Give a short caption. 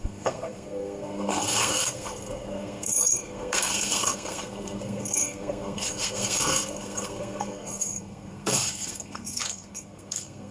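Metal spoon scooping gritty potting mix of small stones and bark, the grit clinking and rattling as it is dropped into a small terracotta pot, in several separate scoops with a few sharp clinks.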